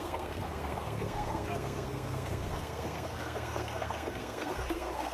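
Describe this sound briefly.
Water running and trickling steadily in a concrete irrigation channel, spilling down the face of a small weir.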